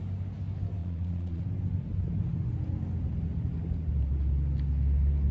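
A motor vehicle's engine running in a parking lot, a steady low rumble that grows louder about three and a half seconds in.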